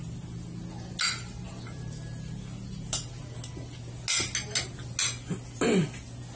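Metal spoon and fork clinking and scraping against a ceramic plate while eating: single sharp clinks about a second in and three seconds in, then a quick run of clinks between four and five and a half seconds.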